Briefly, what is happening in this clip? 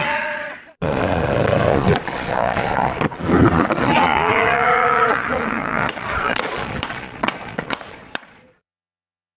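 Skateboard wheels rolling on pavement, with sharp clacks of the board popping and landing.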